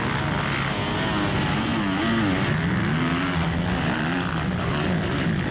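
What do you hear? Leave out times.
Dirt bike engines revving hard on a motocross track, their pitch rising and falling as the throttle opens and closes.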